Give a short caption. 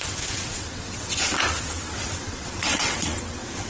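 Handling noise: a small pistol lifted out of a hard plastic gun case and set down, with a few light clicks, knocks and scrapes of polymer on plastic.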